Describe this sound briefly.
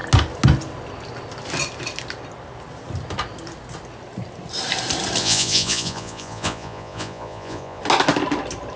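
Water from a tap splashing in uneven spurts with a few sharp knocks.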